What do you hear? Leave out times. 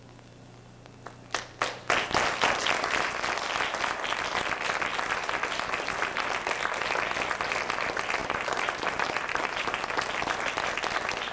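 Theatre audience applauding.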